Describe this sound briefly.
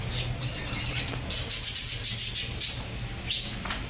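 Budgerigars chirping and squawking.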